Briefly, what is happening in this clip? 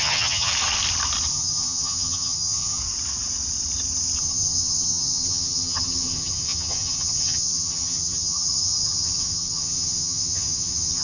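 A steady, high-pitched insect drone, with light crackling of dry fallen leaves as hands search the leaf litter.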